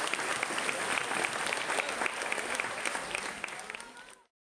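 Audience applauding, with dense clapping that fades near the end and then cuts off suddenly.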